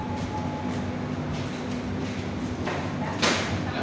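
Restaurant room noise with a faint steady hum, and a short sudden noise about three and a half seconds in.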